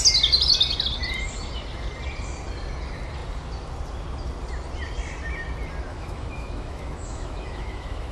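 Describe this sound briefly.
Birds chirping and calling in the background.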